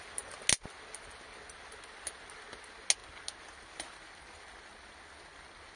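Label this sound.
rain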